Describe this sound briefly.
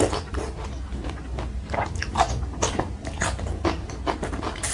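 Close-miked chewing and biting of spicy Korean instant noodles with stir-fried bok choy, chili and squid: a steady run of wet mouth sounds and crunchy bites.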